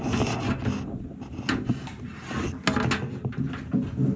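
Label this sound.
microwave oven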